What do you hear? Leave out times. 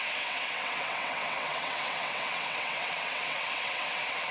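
Airbus A320 turbofan engines running at taxi power: a steady rushing noise with a thin, high, constant whine above it.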